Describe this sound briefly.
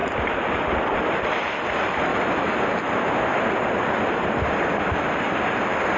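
Sea surf washing steadily against a rocky shoreline, an even hiss of breaking water.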